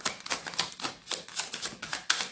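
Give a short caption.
A deck of tarot cards being shuffled by hand: a fast run of light card clicks and slaps.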